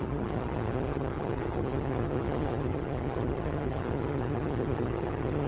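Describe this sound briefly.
Steady road noise of a car being driven: a low rumble of engine and tyres on the pavement with a hiss of tyre and air noise above it.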